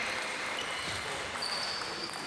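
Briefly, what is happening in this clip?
Table tennis being played on several tables in a sports hall: plastic balls clicking off paddles and tables, sneakers squeaking briefly and often on the court floor, with people talking in the background.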